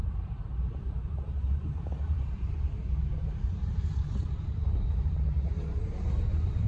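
Steady low rumble inside the cabin of a moving Volkswagen Golf R32: engine and road noise, growing slightly louder toward the end.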